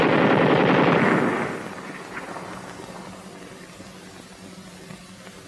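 Thompson submachine gun firing a long full-automatic burst of .45 ACP, shots packed at about ten a second, which stops about a second in and fades out quickly. A faint steady hum follows.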